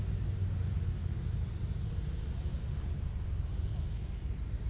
Sighting laps ... Mere Hairpin ... Oliver's Mount ... Scarborough ... open lavalier mics clipped to baseball cap ...
Scarborough, UK, 24 September 2016